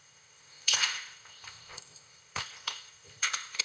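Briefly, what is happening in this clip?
Small metal parts and screws clinking and knocking on a workbench while a knife sharpener is put together with an Allen key: scattered, irregular clicks and clinks, a few of them ringing, over a faint steady hum.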